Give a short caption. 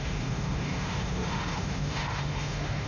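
A bare hand mixing wet spice paste over raw fish pieces in a clay plate: soft squelches and many small clicks, over a steady high hiss.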